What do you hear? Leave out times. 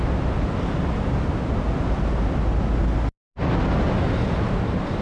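Steady wind rushing over the microphone with a deep low rumble.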